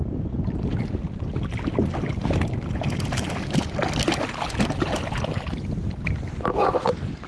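A hooked trout splashing at the surface of the water, with splashes coming from about one and a half seconds in and a louder burst near the end. Wind buffets the microphone throughout.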